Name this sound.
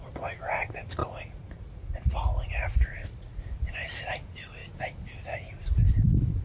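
whisper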